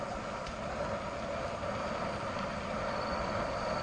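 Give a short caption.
A bicycle ridden along a paved trail.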